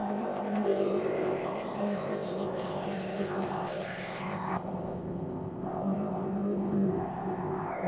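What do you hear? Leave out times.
Several racing kart engines running at high revs, their pitch rising and falling as the karts accelerate and brake through the corners.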